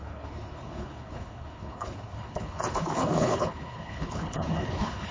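Mercitalia Rail E494 electric locomotive approaching and passing, its low rumble growing louder. A harsh scraping burst of wheels on rail comes about two and a half seconds in, and a steady whine sets in near the end.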